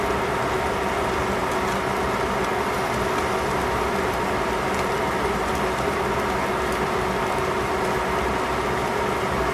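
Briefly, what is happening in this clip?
Pot of vegetables simmering under a glass lid, with faint bubbling and light ticking over a steady fan-like hum that carries a fixed whine.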